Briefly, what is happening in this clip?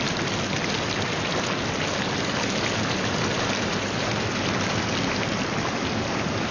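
Steady rush of flowing water.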